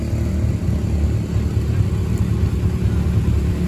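All-terrain vehicle engine running steadily at low revs, a deep, even rumble without revving.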